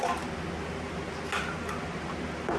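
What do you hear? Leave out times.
Green plastic measuring cups clacking against each other as they are handled and sorted out of a nested set.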